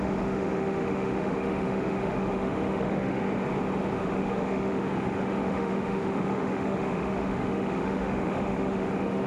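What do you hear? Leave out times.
Sany concrete pump's diesel engine and hydraulic drive running steadily under test, a constant loud machine hum with a steady low drone.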